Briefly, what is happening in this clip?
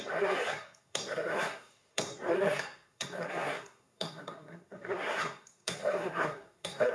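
Hand filing of a cast metal ring with a medium-cut (bastard) jeweller's file against a wooden bench pin.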